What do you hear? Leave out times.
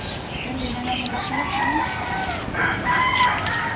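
A rooster crowing: a long, pitched call in the later part.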